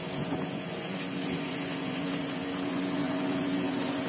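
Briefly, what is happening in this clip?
Outboard motor of a river longboat running steadily under way, with wind and water rushing past.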